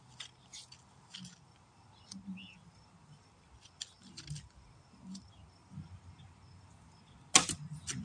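A 1972 Bear Kodiak Hunter recurve bow shot once near the end: one sharp snap of the string on release, followed within half a second by a few quieter knocks.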